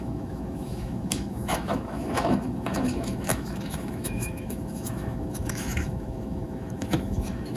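Trading cards being handled and slid against one another in the hands: faint rustling with scattered light clicks.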